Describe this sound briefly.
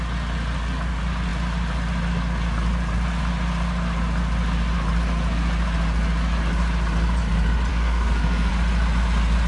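Small Komatsu crawler bulldozer's diesel engine running steadily under load as it pushes soil with its blade.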